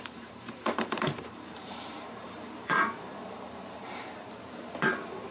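Hard plastic clicks and clacks of a Lego-brick door on a toy vending machine being handled: a quick cluster of clicks about half a second in, one sharp clack about two and a half seconds in, and another near the end.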